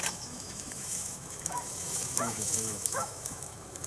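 Footsteps rustling and crackling through dry meadow grass, with a few faint, short voice-like sounds about halfway through.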